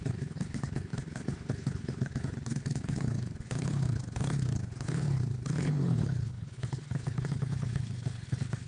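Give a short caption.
Single-cylinder four-stroke engine of a Honda Supra underbone race build, fitted with Honda Sonic 150 valves and a racing carburettor, running through an aftermarket racing muffler.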